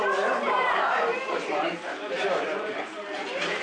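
Indistinct voices talking in the background, a murmur of chatter with no clear words.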